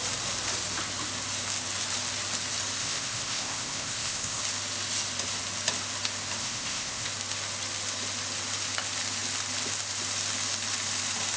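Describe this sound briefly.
Squid and sliced onion sizzling in a hot frying pan, a steady hiss.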